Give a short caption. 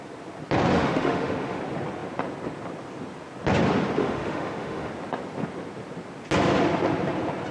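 Aerial firework shells bursting.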